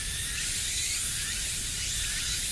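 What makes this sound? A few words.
insects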